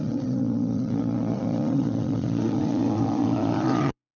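Yamaha R15 V3's 155 cc single-cylinder engine through an Austin Racing full-system exhaust, accelerating past on a flyby, its pitch climbing as it nears. The sound cuts off abruptly about three and a half seconds in.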